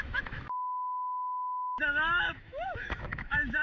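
A steady pure beep tone, an edited-in censor bleep, blanks out the sound for just over a second, a little under a second in. It is surrounded by loud voices shouting and yelling.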